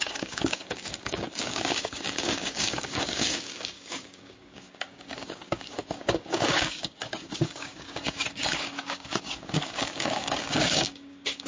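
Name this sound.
card wrapper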